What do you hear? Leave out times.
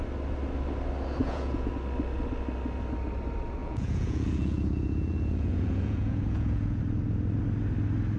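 Triumph Tiger Explorer 1200's three-cylinder engine running on the move, with wind rush.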